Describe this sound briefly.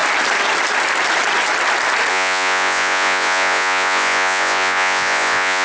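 A large audience applauding steadily and densely.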